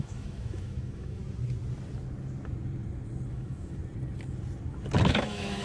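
Steady low hum of a running vehicle engine, with a loud, brief rush of noise about five seconds in.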